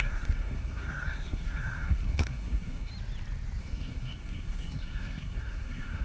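Crows cawing several times in short calls, over a steady low rumble, with one sharp click about two seconds in.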